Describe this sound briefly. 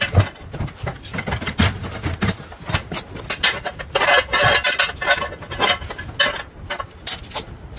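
A hammer knocking on the edges of a rusty sheet-steel panel piece: irregular sharp metallic knocks, some hard with a short ring, others light taps.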